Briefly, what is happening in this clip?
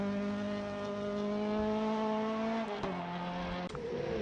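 Rally car engine held at high revs as the car runs through a gravel corner.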